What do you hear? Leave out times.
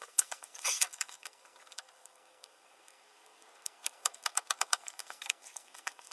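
Hand work on a pickup's door panel: scattered clicks and small rattles of plastic trim and hardware being fitted, with a few runs of rapid ratchet clicking as the panel bolts are driven in.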